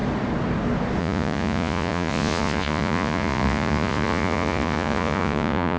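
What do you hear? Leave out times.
Steady rumbling background noise at an even level.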